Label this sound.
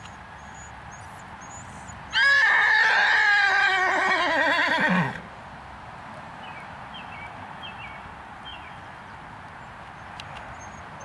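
horse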